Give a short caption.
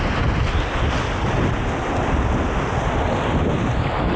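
Whitewater rapids rushing and splashing around an inflatable packraft close to the microphone, with wind noise on the microphone.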